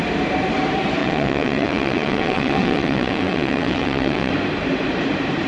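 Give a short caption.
Metro train moving through the station.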